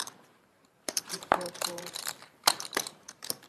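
A few light clicks and taps of poker chips and hands on the table, under faint murmured voices.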